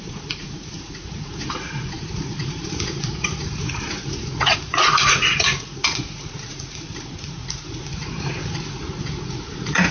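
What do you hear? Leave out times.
A metal utensil scraping and clinking against a small metal pot, scooping out cooked peppers and onions. It comes in short bursts.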